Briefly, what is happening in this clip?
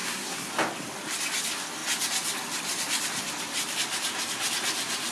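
Water running from a tap into a stainless steel sink while an ark clam (akagai) is pried open with a thin metal knife. The blade clicks and scrapes against the ridged shell.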